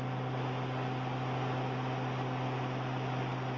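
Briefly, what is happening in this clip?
Cabin drone of a Cessna Conquest twin turboprop in cruise: the propellers and engines give a steady deep hum with a few higher steady tones over a constant hiss.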